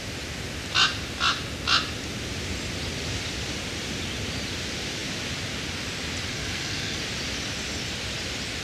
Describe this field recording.
Recorded in a sheltered spot amongst the trees on a very windy day. Equipment used; Fostex FR-2LE Field Memory Recorder using a Audio Technica AT815ST and Rycote Softie